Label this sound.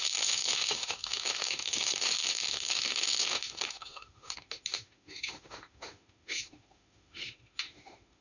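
plastic bag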